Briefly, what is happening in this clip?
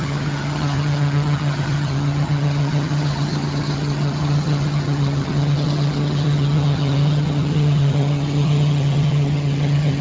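Ariens Ikon Envy zero-turn riding mower's engine running steadily while mowing, a constant low engine drone that swells and dips slightly as the mower moves across the lawn.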